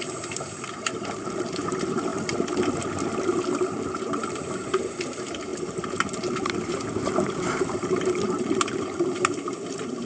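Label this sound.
air bubbles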